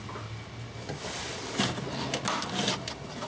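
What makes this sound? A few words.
plastic panel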